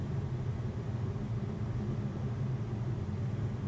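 A steady, loud low machine hum with no change in pitch or level and no distinct tool clicks.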